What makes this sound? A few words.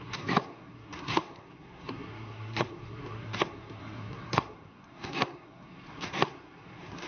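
knife chopping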